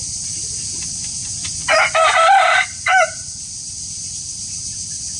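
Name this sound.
rooster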